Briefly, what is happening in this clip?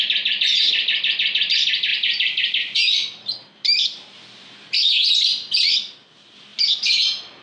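Flock of Fischer's lovebirds calling: a quick run of short, sharp, high chirps.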